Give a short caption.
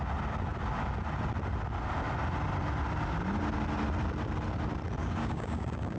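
Duramax diesel pickup under way, heard from the cab: steady engine and road noise throughout.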